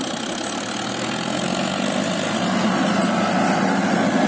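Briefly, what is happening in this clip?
Swaraj 843 XM tractor's diesel engine running steadily under load while pulling a loaded trolley.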